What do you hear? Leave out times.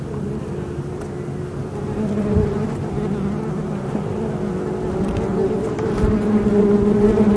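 Honeybees buzzing around an opened wooden hive.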